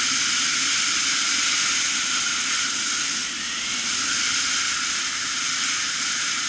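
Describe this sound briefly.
Motorcycle under way on an open road: a steady rush of wind on the microphone mixed with engine noise.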